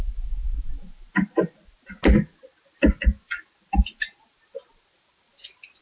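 Hand-held scrapbooking hole-punch and eyelet-setting pliers closing on a paper sheet: a low rumble of handling, then a series of sharp clicks and snaps, the loudest a little under two and a half seconds in.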